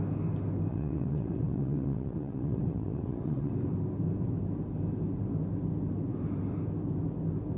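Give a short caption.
Steady low background rumble, with a few faint sharp clicks of small tools on a phone's parts.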